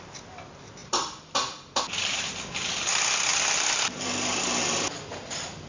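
Pneumatic impact wrench rattling while suspension bolts are run on, in one long run of a few seconds. A few sharp metal knocks come just before it starts.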